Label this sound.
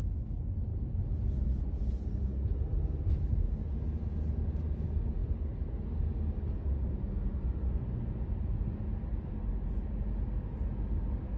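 car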